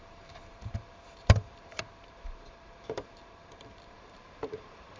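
Scattered computer keyboard keystrokes and mouse clicks, about six separate clicks with the loudest about one and a half seconds in.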